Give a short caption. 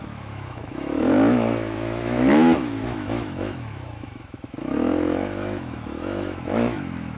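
Dirt bike engine revving up and easing off over and over as the bike is ridden along a twisting trail. Between the repeated sharp throttle surges it runs at a steady drone.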